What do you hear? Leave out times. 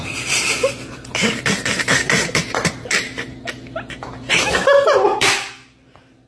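People laughing in two loud bursts, after a run of sharp clicks from a putter striking golf balls on a putting mat.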